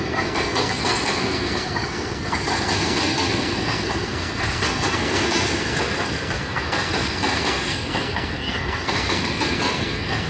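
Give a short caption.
Empty grain hopper cars of a long freight train rolling past, a loud, steady run of wheels clattering on the rails.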